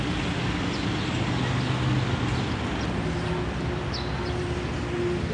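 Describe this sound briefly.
Steady outdoor hum of vehicle engines and traffic.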